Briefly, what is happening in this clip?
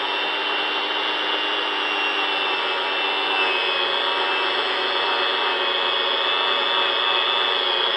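Angle grinder running with a buffing wheel pressed against the lip of an aluminum wheel rim, polishing out gouges: a steady high motor whine over a rubbing hiss.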